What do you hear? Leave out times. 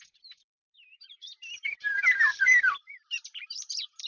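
Recorded bird-call track mixing the songs of the Eurasian golden oriole and fig-bird warblers.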